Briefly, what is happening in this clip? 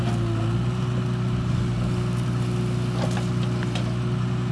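Kubota mini excavator's diesel engine running steadily under work, its pitch dipping briefly several times as the arm is worked. Occasional sharp cracks and knocks sound over it.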